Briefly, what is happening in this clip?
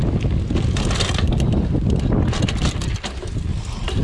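Mountain bike ridden along a dirt singletrack: steady wind noise on the camera microphone over the rumble of tyres on dirt, with frequent clicks and rattles from the bike over bumps.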